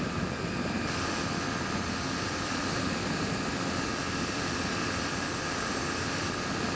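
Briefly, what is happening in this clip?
Skywalker flying wing RC plane in flight, heard from its onboard GoPro: a steady rush of wind over the camera with the drone of the plane's motor and propeller.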